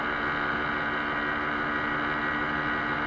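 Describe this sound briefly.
Paramotor engine and propeller running steadily in flight, a constant unchanging drone with no change in pitch.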